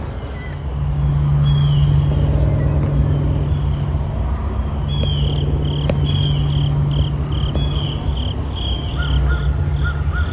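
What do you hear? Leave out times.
Wild birds calling: many short chirps and quick descending notes.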